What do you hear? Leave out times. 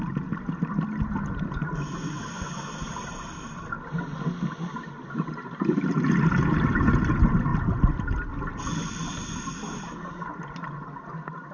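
Scuba regulator breathing underwater.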